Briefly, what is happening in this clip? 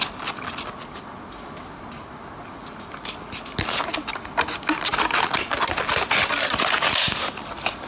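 Foam takeaway box being handled and closed, its lid creaking and clicking.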